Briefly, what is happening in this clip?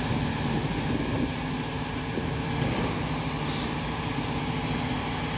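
MAN TGS 26.320 refuse truck's six-cylinder diesel engine idling steadily while the truck stands still for loading.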